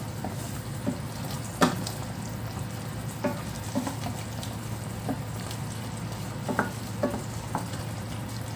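Thickened soy-ginger sauce sizzling and simmering in a nonstick frying pan as a wooden spatula stirs it and spoons it over a whole fried fish, with a few light knocks and scrapes of the spatula against the pan.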